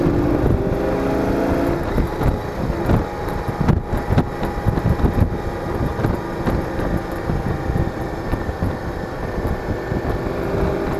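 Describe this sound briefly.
A cruiser motorcycle's engine running under way, heard from the handlebar along with rumbling wind on the microphone.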